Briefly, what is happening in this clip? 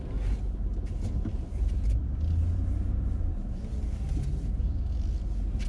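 Low, steady rumble of a pickup truck moving slowly while towing a travel trailer, heard from inside the cab, with a few sharp knocks along the way.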